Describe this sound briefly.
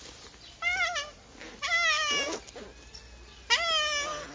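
A hungry stray cat meowing for food.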